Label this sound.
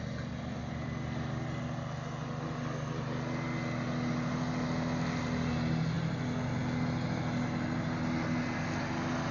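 ride-on mower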